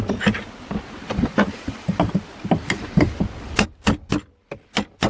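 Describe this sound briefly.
Hammer blows on a steel punch driving the old wooden handle stub out of the eye of a rusty axe head held in a vise.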